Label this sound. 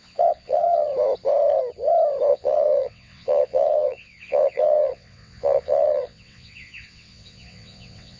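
dove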